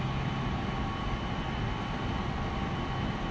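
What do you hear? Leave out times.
Meitetsu 3100-series electric train running, heard from inside car 3204: its Toshiba IGBT-VVVF inverter and traction motors give steady high tones over the rumble of the wheels on the rails.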